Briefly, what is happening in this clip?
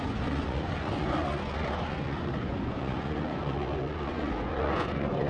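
Fighter jet engine running at high power on the runway.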